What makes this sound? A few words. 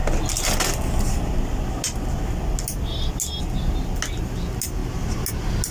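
plastic bag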